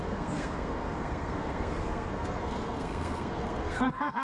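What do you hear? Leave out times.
A boat's motor running steadily.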